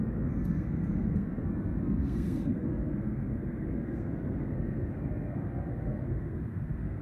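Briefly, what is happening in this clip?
Airplane passing overhead: a steady low rumble that slowly grows fainter.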